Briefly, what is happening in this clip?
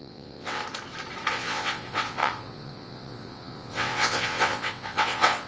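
Screws being driven into a ceiling board with a screwdriver.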